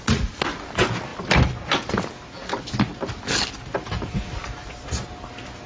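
Front door being shut, then a run of footsteps and light knocks, about two a second. A faint steady tone comes in about three and a half seconds in.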